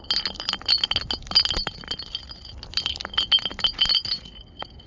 Sound effects > Objects / House appliances
A glass bottle rolling down a hill recorded on my phone microphone the OnePlus 12R
outside, rolling, glass, glass-bottle